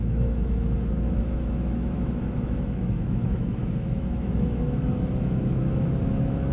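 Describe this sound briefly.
Ford Focus RS engine heard from inside the cabin, pushed around a wet circuit.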